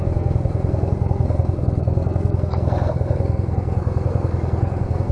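Honda CMX250C Rebel's air-cooled 234 cc parallel-twin engine idling steadily while the bike stands still.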